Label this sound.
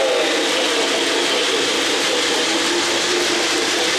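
model train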